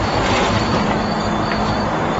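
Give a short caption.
Crickets chirping in an even, repeating pulse, over a faint low hum, with a few soft clicks and crinkles as foil-wrapped food is handled on the grill.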